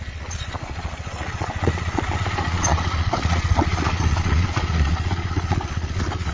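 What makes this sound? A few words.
motorcycle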